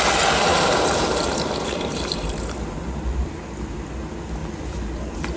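Water poured into a hot steel pot of sautéed kabocha squash, hissing as it hits the hot oil. The pour ends about one and a half seconds in and the sizzle fades to a quieter crackle.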